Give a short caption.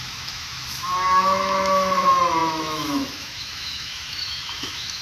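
A brown humped cow mooing.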